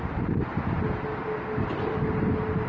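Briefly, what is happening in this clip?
Düwag N8C articulated tram running in along the track and slowing at the platform.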